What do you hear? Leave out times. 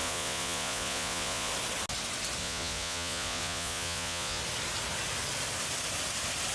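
Steady rushing of water pouring over artificial rock waterfalls into pools.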